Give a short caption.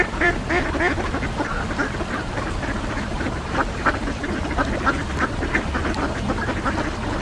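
Ducks and ducklings calling: rapid quacking and peeping.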